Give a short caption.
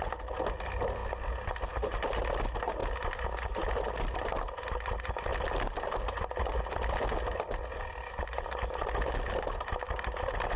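Mountain bike rattling and clattering as it is ridden down stone steps and over cobblestones, heard through a handlebar-mounted camera: a dense, continuous run of knocks and rattles from the bike over the bumps, with a low rumble underneath.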